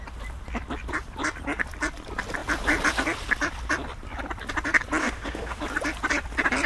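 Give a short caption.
Ducks quacking continuously, short rapid calls following one another without a pause.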